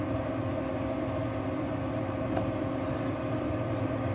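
Steady hum of an electric induction cooktop running under a wok, with a few constant tones over a low rumble. A spatula stirs the simmering stew, giving a faint knock about two and a half seconds in and a light scrape near the end.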